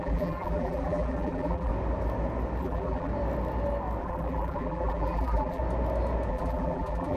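Meitetsu 2200 series electric train running, heard from inside the front of the train: a steady rumble of wheels on rail with a steady high whine over it.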